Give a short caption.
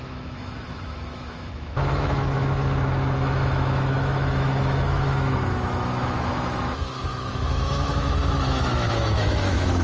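Arctic Cat snowmobile engine running at a steady speed while riding over snow, with abrupt jumps in level where shots are cut together.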